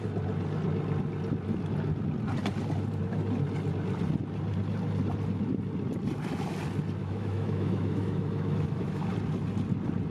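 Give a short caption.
Evinrude outboard motor running steadily at idle, under wind and water noise.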